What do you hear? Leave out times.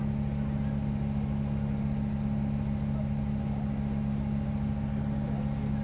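A small river boat's engine running at a steady speed while under way, a constant low drone.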